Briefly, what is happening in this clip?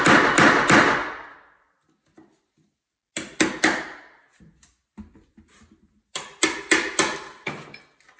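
Claw hammer striking a wood chisel, cutting the mortise for a key lock fastener plate into a wooden newel post.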